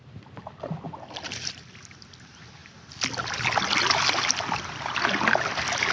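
Double-bladed kayak paddle strokes: the blades dipping into and pulling through the water, with splashing and water dripping off the raised blade. Quieter for the first three seconds, then louder and busier.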